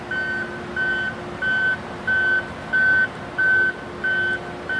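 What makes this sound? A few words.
skidder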